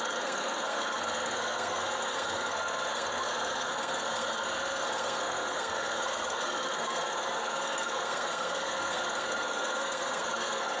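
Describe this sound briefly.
Home-movie film projector running: a steady mechanical whir and clatter from its motor and film transport, holding an even level with a constant hum in it.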